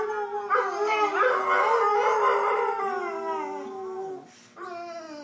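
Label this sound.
dog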